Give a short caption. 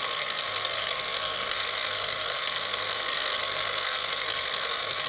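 Film projector running: a steady, unchanging mechanical whirr from the projector's film transport and motor.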